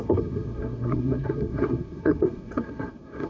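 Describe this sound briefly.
Great tit pecking at seed in a wooden bird-feeder tray: rapid, irregular taps and knocks of beak and feet on wood.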